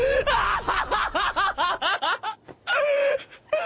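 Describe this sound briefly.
A high-pitched voice laughing wildly in rapid bursts, its pitch jumping up and down, with a couple of short breaks.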